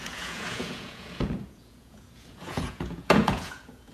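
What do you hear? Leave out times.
Irregular knocks, thunks and scraping of objects being moved and handled.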